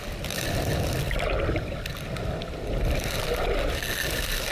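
Boat out at sea: water and wind rushing steadily with a low rumble, and a few short knocks and scrapes.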